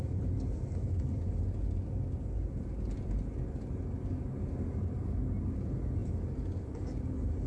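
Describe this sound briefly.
Car driving along, a steady low rumble of engine and tyres on the road surface.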